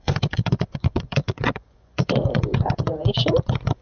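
Typing on a computer keyboard: a fast run of keystrokes, about eight a second, that pauses briefly about halfway through and then carries on.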